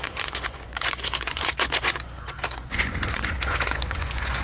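Plastic packets of milk powder being torn open and crinkled by hand: a run of short, sharp crackles and rustles.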